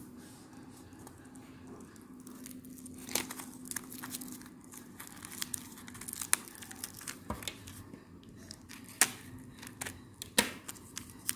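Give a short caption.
Clear plastic blister pack of a microSD card and adapter being torn and pulled open: irregular crinkling with many sharp plastic crackles and snaps.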